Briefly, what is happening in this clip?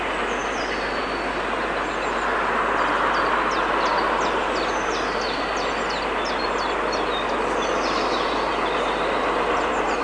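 A steam train running in the distance, still out of sight, heard as a steady, even noise. Small birds chirp and sing high over it throughout.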